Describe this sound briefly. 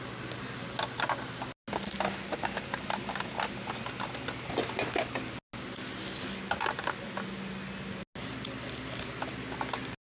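Scattered light clicks and taps of small plastic toy figures being handled against a plastic toy truck, over a faint steady hum. The sound drops out to dead silence for a moment several times where the recording is cut.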